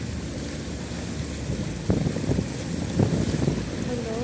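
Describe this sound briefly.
Floodwater rushing and splashing continuously along the side of a vehicle as it ploughs through a flooded street, with irregular surges of the bow wave.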